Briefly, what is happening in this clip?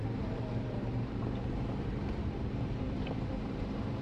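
Yamaha Ténéré 700's parallel-twin engine running at steady revs as the motorcycle rides on, with wind noise on the microphone.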